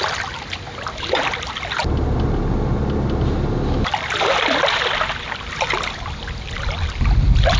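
Small waves lapping and trickling over the edge of a paved causeway road as the rising tide covers it. A steady low rumble joins for about two seconds a little after one and a half seconds in, and again near the end.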